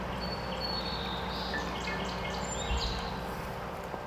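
Birds chirping and calling in short high notes over a steady low background hum.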